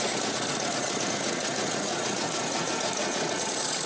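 OS 120 AX two-stroke glow engine of a large model airplane comes in suddenly and runs steadily with a fast, buzzing rattle, getting slightly louder near the end.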